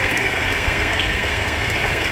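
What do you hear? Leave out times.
Steady rain falling, with scattered sharp ticks of individual drops striking through it.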